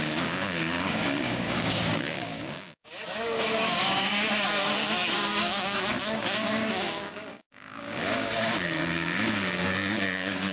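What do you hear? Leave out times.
Motocross bikes' engines revving hard, the pitch climbing and dropping as the throttle is worked, in a series of short clips that cut off abruptly one after another.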